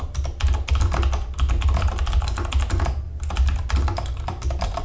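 Typing on a computer keyboard: a quick, uneven run of key clicks, with a short pause about three seconds in.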